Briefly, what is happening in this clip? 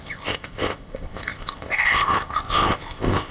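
Clear ice cubes being bitten and chewed close to a clip-on microphone: a dense, irregular run of crunches and cracks that goes on without a break.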